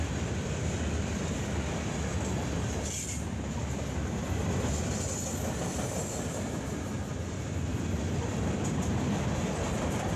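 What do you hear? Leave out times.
Freight train passing close at speed: a steady rumble and rattle of loaded cars' wheels on the rail, with clicking over the rail joints.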